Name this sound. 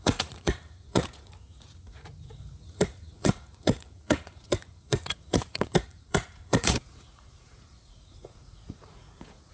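hatchet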